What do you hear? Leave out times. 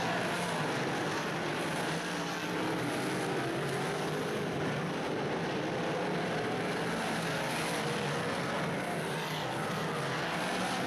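Big-block modified dirt-track race cars running their large-displacement V8 engines at speed around the oval.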